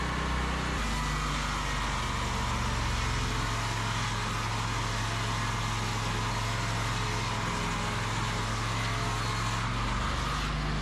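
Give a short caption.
Wood-Mizer LT40 sawmill's engine running steadily.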